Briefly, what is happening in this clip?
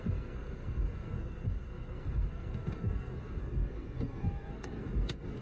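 Inside a car driving in heavy rain: steady road and rain noise on the cabin.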